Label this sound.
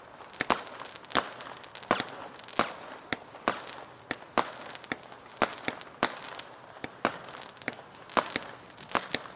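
firework cake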